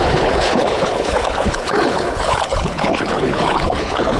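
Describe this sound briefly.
Shallow surf water sloshing and splashing around the legs, with many small splashes, over a low rumble of wind on the microphone.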